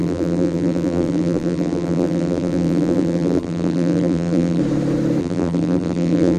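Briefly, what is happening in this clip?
Wake boat's inboard engine running steadily at towing speed, a constant drone that holds its pitch throughout.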